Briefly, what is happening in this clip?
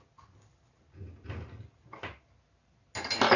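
Hand-tool work on a leather strap: an edge beveler scraping along the edges of the leather in short, separate strokes, mixed with the strap being handled and slid across the workbench.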